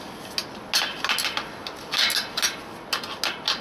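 Irregular metal clinks and taps of a 15 mm cone spanner working the nut on a bicycle's rear wheel axle, about a dozen short knocks in small clusters.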